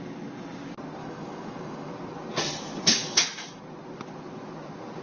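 Curtains and their curtain rod falling down: a clatter of three loud knocks in quick succession about two seconds in, followed by a small click, over a steady low hiss with a faint high whine.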